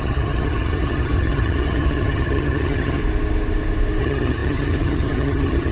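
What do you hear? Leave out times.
Steady drone of a large container ship and its escort tug running their engines at slow speed close by. Under it runs a heavy low rumble, and several steady whining tones sit on top.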